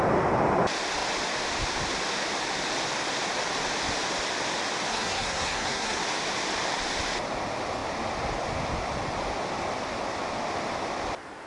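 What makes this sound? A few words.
river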